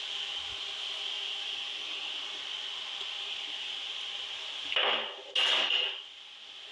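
Besan sev strands frying in hot oil in a kadai, a steady sizzle. About four and a half seconds in come two loud knocks a little over half a second apart, after which the sizzle drops lower.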